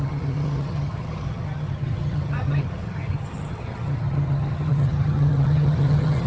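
Street traffic: a low engine rumble from vehicles at the intersection, growing louder about halfway through and easing off near the end.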